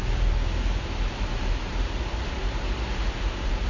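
Steady low rumble with a light hiss over it, unchanging, with no distinct sounds on top.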